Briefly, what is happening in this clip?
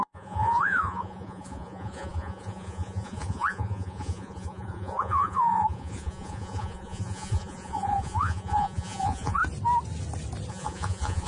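Young puppies whimpering.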